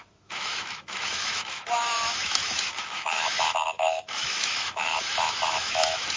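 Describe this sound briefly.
Battery-powered toy robots running, their small motors and gear mechanisms whirring and clicking. The sound cuts out briefly a few times.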